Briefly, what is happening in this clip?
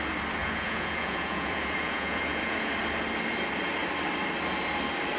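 GWR Hitachi Class 800 train of two coupled units moving slowly past: a steady rumble and rattle of wheels on rail, with a high whine that climbs gradually.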